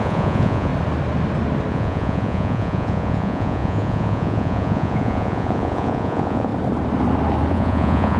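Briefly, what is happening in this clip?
Vintage Peter Witt tram from the 1920s running on street track, its wheels clacking repeatedly over rail joints and crossings over a steady rumble.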